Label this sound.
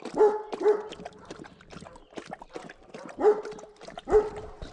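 dog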